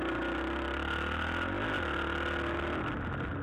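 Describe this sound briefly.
Motocross dirt bike engine, loud and continuous, revving up and dropping back again and again as it is ridden hard around the track.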